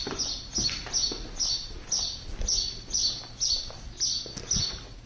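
A bird chirping over and over outside, one short high note falling in pitch about three times a second, with a few faint knocks underneath.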